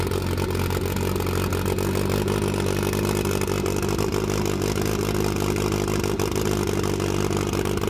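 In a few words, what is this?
car engine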